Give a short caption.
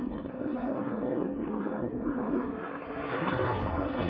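BAe Hawk jet trainer's turbofan engine sounding continuously as the jet flies past, with a sweeping whoosh that swells and fades several times as it passes.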